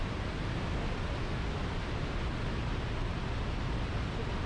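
Steady rush of Niagara's Horseshoe Falls, an even wall of falling-water noise with a heavy low rumble.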